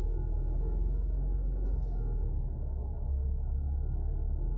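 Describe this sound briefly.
Small motorcycle being ridden, heard from an on-board camera: a steady low rumble of engine, road and wind on the microphone.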